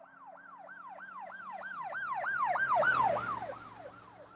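Emergency vehicle siren in a fast yelp, about three sweeps a second, passing by: it swells to its loudest about three seconds in, drops slightly in pitch and fades, with the vehicle's engine and road noise underneath.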